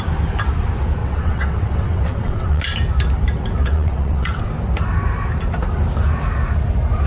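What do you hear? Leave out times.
Scattered small clicks, taps and light scrapes of hands and a tool working on an aluminium monoblock brake caliper in a metal tray while the old piston seals are picked out of its bores.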